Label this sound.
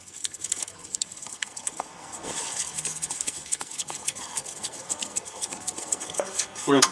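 power tool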